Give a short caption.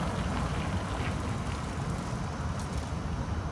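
Steady low rumble of street traffic, with a car driving past.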